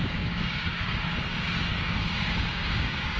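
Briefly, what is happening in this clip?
John Deere 8245R tractor engine running steadily under load while pulling a Case IH chisel plow, a constant drone with one strong low hum.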